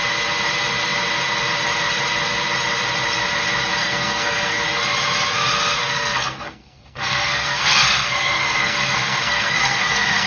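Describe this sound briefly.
Makita cordless drill with a cobalt bit boring through the steel body of an old table saw blade.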